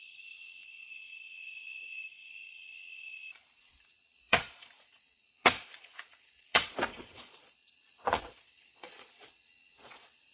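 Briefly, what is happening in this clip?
Insects chirring steadily in a high, even drone, with several sharp knocks scattered through.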